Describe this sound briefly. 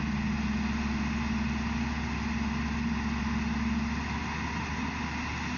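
JCB 205 tracked excavator's diesel engine running steadily under load as the machine climbs onto a flatbed trailer.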